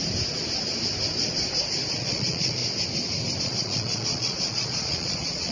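Cicadas singing in the trees: a steady, rapidly pulsing high-pitched buzz, over a faint low outdoor rumble.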